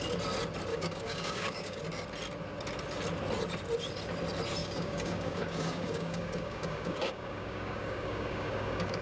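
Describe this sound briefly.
Six-cylinder diesel engine of a Case 9030B excavator running steadily.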